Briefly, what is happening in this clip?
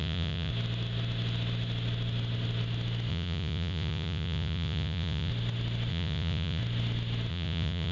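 Bellanca Super Viking's single piston engine and propeller droning steadily in flight after takeoff, heard inside the cabin.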